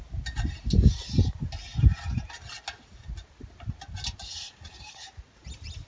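Small metal ladle scraping and clinking inside a stainless steel pot while crawfish are scooped out, with scratchy bursts about a second in and again about four seconds in. Irregular low thuds run under it.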